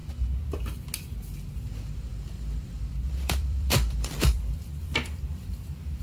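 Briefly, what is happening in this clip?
A roll of washi tape being handled and pressed onto a paper planner page.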